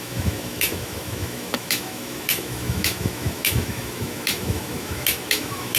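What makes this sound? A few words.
clicks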